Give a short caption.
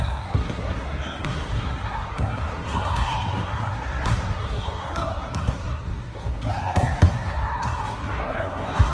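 Several people's voices shouting and talking indistinctly in a gymnasium, with a basketball bouncing on the hardwood floor and sharp knocks now and then.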